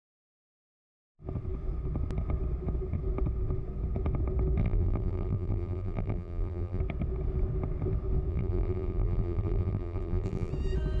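Motor scooter riding at road speed, its engine drone under a strong low rumble of wind on the camera, starting about a second in. A brief high-pitched tone sounds near the end.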